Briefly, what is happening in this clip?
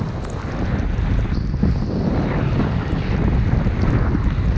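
Wind buffeting a camera's microphone as a skier glides down through deep fresh powder, with the skis swishing through the snow.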